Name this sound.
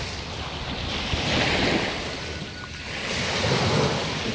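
waves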